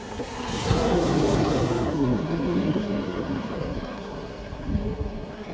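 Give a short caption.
Ocean surf washing in.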